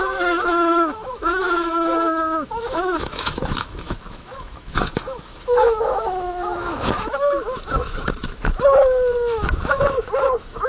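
Hunting hounds baying treed on a cougar: long drawn-out bawls in the first few seconds, then quicker, choppier barks. Sharp knocks and snaps of cedar branches against the collar camera come in between.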